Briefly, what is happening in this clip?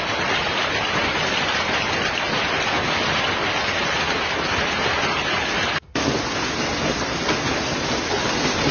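Heavy hailstorm.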